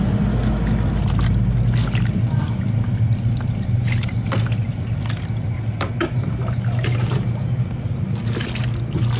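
Water trickling and splashing in a plastic basin as a puppy's wet fur is washed, with small scattered splashes. A steady low hum runs underneath throughout.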